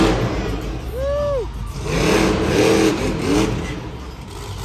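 Monster truck engine running with a heavy low rumble in an echoing indoor arena as the truck drives over crushed cars. Voices call out over it, one rising and falling about a second in.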